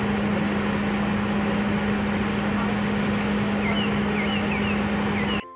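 Fire truck engine running steadily with a strong hum as it drives the pump feeding the ladder's water stream, with a few bird chirps about three and a half seconds in. The sound cuts off suddenly near the end, leaving faint clicks and a short beep.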